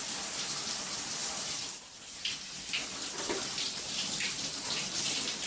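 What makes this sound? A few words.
shower water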